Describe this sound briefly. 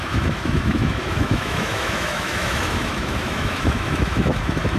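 Car driving on an unsealed gravel road: a steady engine and tyre rumble with frequent thumps and knocks from the rough surface.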